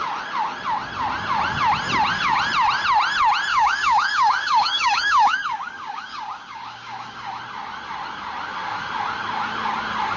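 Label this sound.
police siren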